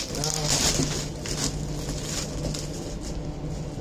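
Clear plastic bag crinkling and rustling as it is handled and pulled off a lunchbox: a busy run of crackles in the first second and a half, then fainter, scattered rustles.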